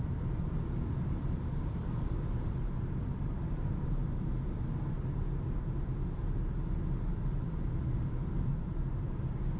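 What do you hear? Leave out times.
Steady cabin noise of a BMW cruising at autobahn speed: a low engine drone with tyre and road rumble, holding even throughout.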